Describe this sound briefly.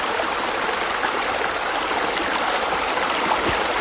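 Running, splashing water, growing steadily louder.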